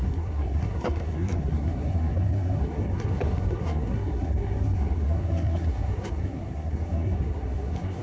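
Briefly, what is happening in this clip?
Car driving slowly along a snow-covered road, heard from inside the cabin: a steady low rumble of engine and tyres, with a few faint short ticks.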